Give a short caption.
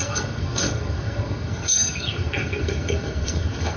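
Hand tools clinking and clicking against the engine of an old Honda Supra X motorcycle as it is taken apart: scattered light metallic clinks and ticks.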